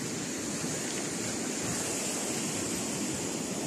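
Sea waves washing onto a pebble beach: a steady rushing noise.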